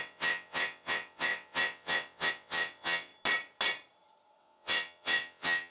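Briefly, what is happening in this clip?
Hand hammer beating a red-hot bar on a steel anvil: a few single blows.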